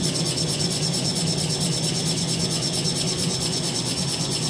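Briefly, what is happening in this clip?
Small toilet-paper rewinding machine running.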